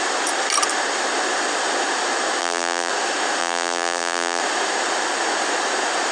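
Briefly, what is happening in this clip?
Steady hiss with a few short, sharp knocks and clicks scattered through it, from a wooden spoon against a frying pan as thick split pea stew is stirred over a gas burner.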